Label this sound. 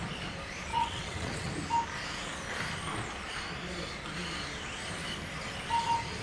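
lap timer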